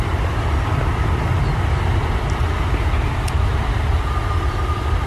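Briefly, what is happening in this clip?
Boeing 777-300ER's GE90 jet engines running at low power as the airliner taxis, a steady low rumble.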